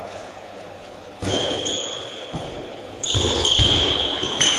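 A handball bouncing on a sports-hall floor several times, with short high squeaks of players' shoes on the court, in a large echoing hall.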